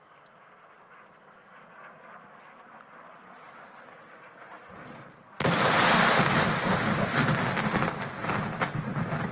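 A large bomb explosion. A faint background is broken about five and a half seconds in by a sudden, very loud blast, which goes on as a long rumble with crackling to the end.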